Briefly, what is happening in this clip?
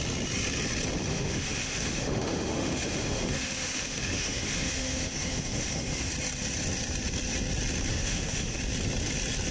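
Microduct fiber cable blowing machine running on compressed air.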